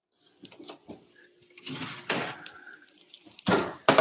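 Food sizzling in hot cookware, with a few clicks and clatters of pans being handled.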